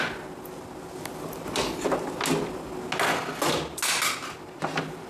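Handling noise of a charger circuit board and test leads being moved, turned over and set down on a cardboard-covered workbench: a run of about eight short knocks, taps and rustles.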